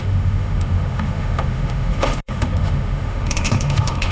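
Scattered light clicks and plastic rattles of power-supply cables and connectors being handled and plugged in on a workbench, over a steady low hum. The clicks come thickest near the end, and the sound cuts out completely for a moment just past halfway.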